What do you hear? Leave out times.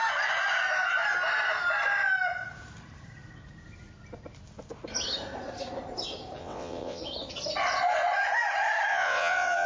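Rooster crowing repeatedly.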